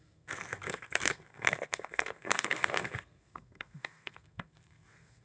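A crinkly plastic packet being handled and crinkled for about three seconds, then a few light scattered clicks.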